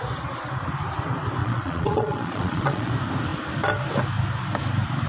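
Cling film crinkling and a metal bowl clicking against the block as the bowl is wrapped, a handful of short sharp clicks over a steady hiss.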